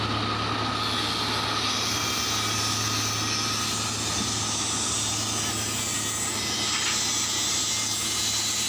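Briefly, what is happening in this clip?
A 09-32 CSM continuous-action track tamping machine working the line. A steady engine hum and a thin steady whine run under a loud, continuous grinding rasp from the tamping tools working the ballast.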